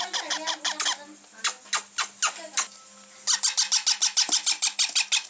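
Baby parrots calling, short sharp calls repeated in quick runs. The loudest run comes in the second half, about seven calls a second. The calls are typical of chicks begging for food.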